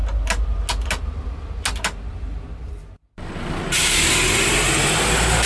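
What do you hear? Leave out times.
City ambience recordings.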